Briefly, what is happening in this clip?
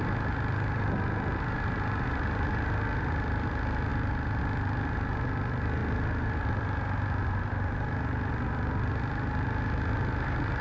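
Farm vehicle engine running at a steady pace while driving along a rough lane.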